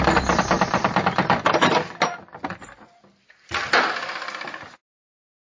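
Brass sliding bolt on a wooden door being worked by hand: a fast clatter of metal knocks that slows and fades over about three seconds, then a few single clicks and a second, shorter scraping rattle that cuts off suddenly.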